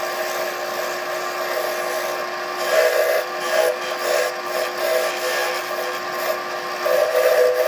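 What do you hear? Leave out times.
Wood lathe running with a steady whine while a hand-held turning tool cuts a spinning spalted cherry goblet stem.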